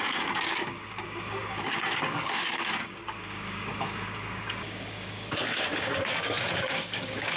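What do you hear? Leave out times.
JCB backhoe loader's diesel engine running steadily while its backhoe bucket digs into rocky soil, with several bursts of stones scraping and clattering against the steel bucket.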